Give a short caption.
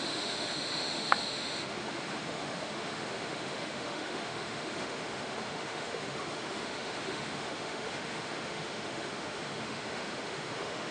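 Small clear forest stream running steadily over rocks.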